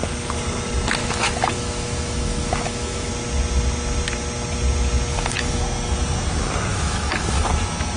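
Indoor room tone: a steady low hum with a few faint steady tones, broken by several short, sharp clicks, the loudest about a second in and another around five and a half seconds.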